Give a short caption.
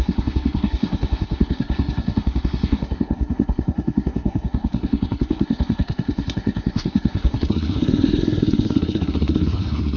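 Single-cylinder four-stroke Honda XR dirt bike engine running under way on a dirt trail, heard from on the bike.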